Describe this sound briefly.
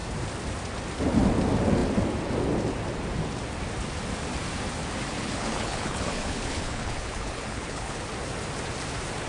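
Steady rain falling during a thunderstorm.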